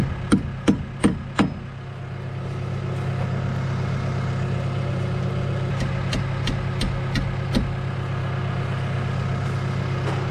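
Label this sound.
hammer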